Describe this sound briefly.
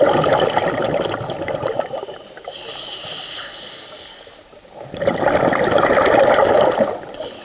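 Scuba diver breathing through a regulator underwater.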